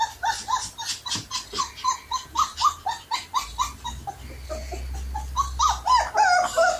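Husky puppies' high yipping and whining calls while they play-fight, a quick run of short squeaky yips about four a second, then louder, wavering squeals near the end.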